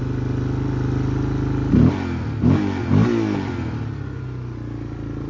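Yamaha Warrior 350's air-cooled single-cylinder four-stroke engine idling, then blipped three times in quick succession about two to three seconds in, revving up and dropping straight back to idle. On its new carburettor, with the choke off, it picks up immediately with no hiccup.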